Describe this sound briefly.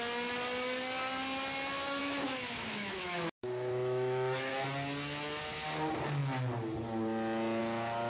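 Supercharged Honda K20 engine in a Civic EG hatch on a chassis dyno, making two full-throttle pulls.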